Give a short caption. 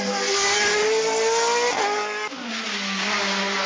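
Racing car engines revving hard, the pitch climbing and dropping again and again with gear changes and braking.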